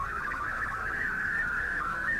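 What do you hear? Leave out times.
Shortwave digital-mode picture signal received in AM on an Icom IC-R8600: a fast, warbling stream of tones between about 1 and 2 kHz as an MFSK64 colour image is sent line by line, over faint band hiss.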